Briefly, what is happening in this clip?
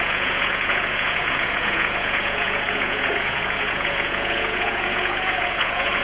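Audience applauding steadily, a dense even clatter of many hands, with faint voices in the crowd.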